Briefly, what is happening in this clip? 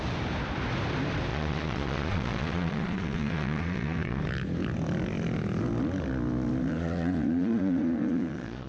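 Onboard sound of an MX2 motocross bike's engine at race pace, revving up and falling back again and again as the rider works the throttle through the turns.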